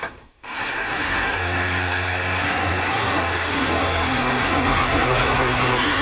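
Cordless drill running steadily under load, driving a half-inch hole saw on its quarter-inch pilot bit into the sheet-metal side of an electrical enclosure. It starts under a second in with a high motor whine over a low hum.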